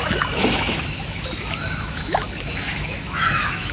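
A crow cawing once near the end over a low, steady outdoor rumble.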